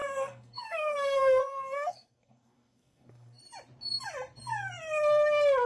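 Dog howling. A short falling howl and a longer held one come first, then a pause. After a few brief yips comes one long howl that glides down, holds for a couple of seconds and lifts at the end.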